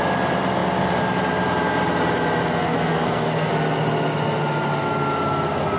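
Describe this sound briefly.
GM New Look T6H-5307N transit bus heard from inside the cabin as it accelerates.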